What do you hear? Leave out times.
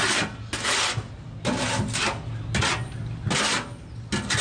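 Long-handled tool scraping and stirring through material in a wheelbarrow.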